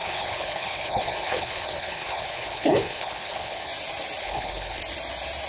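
Pancake cooking in a lightly oiled nonstick frying pan on a gas burner, giving a faint, steady sizzle. One short, louder sound comes about three seconds in.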